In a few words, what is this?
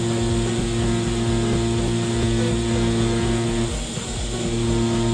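tattoo machine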